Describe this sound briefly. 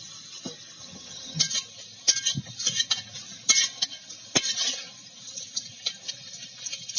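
Bondas made of wheat-flour batter deep-frying in hot oil in a metal kadai, sizzling steadily. Metal utensils scrape and clink against the pan several times as the bondas are turned.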